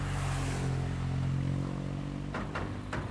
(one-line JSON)
{"title": "Rte du Bourget, Viviers-du-Lac, France - Passerelle cycliste", "date": "2022-07-25 11:35:00", "description": "Près de la passerelle cycliste, un peut plus loin un groupe de cyclistes anglais répare une crevaison. Beaucoup de trottinettes électriques aussi maintenant sur cette piste.", "latitude": "45.65", "longitude": "5.89", "altitude": "234", "timezone": "Europe/Paris"}